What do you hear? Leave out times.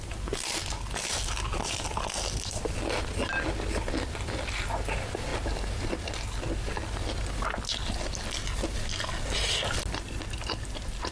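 Close-up chewing and crunching as a person eats a crisp cracker with rice and dry-fried anchovy sambal.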